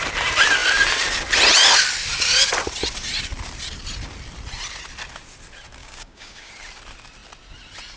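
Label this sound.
RC truck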